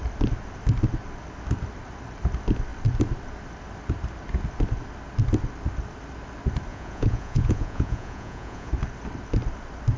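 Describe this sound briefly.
Computer keyboard typing.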